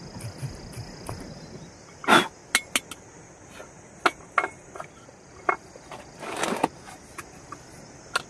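Steel camping mugs knocking and clinking as they are handled and set down on a wooden chopping board: about ten sharp knocks, the loudest about two seconds in. A steady high-pitched hiss runs underneath.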